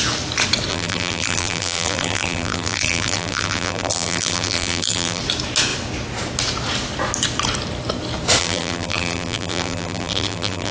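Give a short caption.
Close-up chewing with open-mouthed smacking: a person eating, giving irregular short wet clicks and smacks over a faint steady hum.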